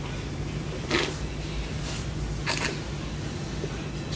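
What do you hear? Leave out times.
A taster slurping and swishing a mouthful of red wine: a string of short, wet sucking and squishing sounds.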